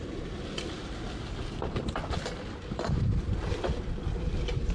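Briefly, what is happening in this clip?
Road bike rolling over rough paving, heard from a chest-mounted camera.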